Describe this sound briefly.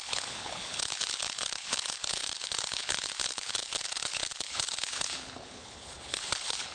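Ground fountain fireworks spraying sparks.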